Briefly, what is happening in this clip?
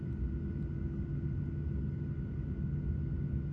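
Jet airliner cabin noise while the plane taxis: a steady engine rumble with a constant hum running through it.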